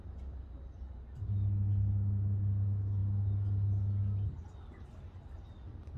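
A steady low machine hum that comes on about one and a half seconds in and cuts off sharply about three seconds later, with faint bird chirps.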